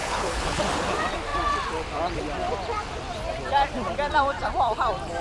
Sound of the waves, At the beach, Tourist
Zoom H6 MS+ Rode NT4
Suao Township, Yilan County, Taiwan